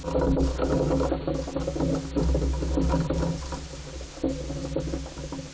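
Common pigeons moving on a wooden deck railing: a dense run of quick taps and flutters from their feet and wings, over a low steady rumble.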